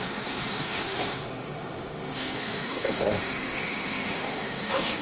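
Steady faint hiss of background noise, with a few faint short clicks and knocks. The hiss drops out for about a second early on, and the sound cuts off suddenly near the end.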